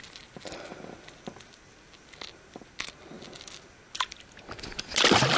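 Soft wet handling noises and light clicks as a caught fish is dealt with carefully by hand. About five seconds in there is a short, loud rushing noise.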